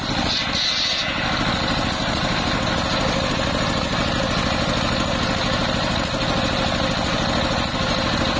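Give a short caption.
Stationary diesel engine running steadily, driving a large belt-driven circular saw blade that is ripping coconut-palm (glugu) planks.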